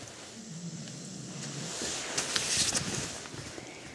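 Small dog scuffling about on a bed blanket, the fabric rustling, with a few sharp clicks about two to three seconds in.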